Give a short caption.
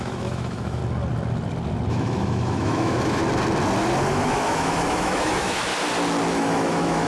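Supercharged drag-racing car engines at full throttle. A blown Camaro launches and its engine climbs in pitch as it pulls away down the strip, fading with distance. After an abrupt cut, another blown car's engine revs hard and steadily through a tyre-smoking burnout.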